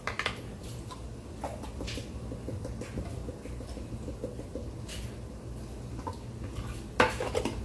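Light clicks and knocks of spice jars, lids and a plastic container being handled on a kitchen counter, scattered and irregular, with a louder run of knocks near the end. A steady low hum sits underneath.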